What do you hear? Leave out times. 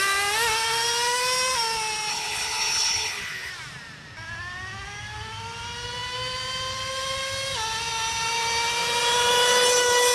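Traxxas Revo 3.3 nitro RC truck's small two-stroke glow engine running at high revs as a high-pitched whine, its pitch rising and falling as the throttle is worked.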